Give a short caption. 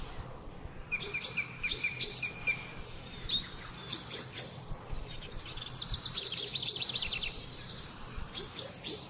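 Several songbirds chirping and singing, with many short, high repeated chirps and trills overlapping at different pitches, broken by brief gaps.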